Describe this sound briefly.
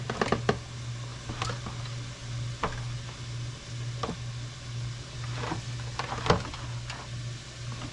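A metal utensil clicking and knocking against a plastic container as ham slices are lifted out.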